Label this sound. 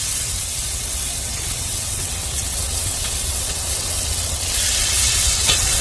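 sizzling steak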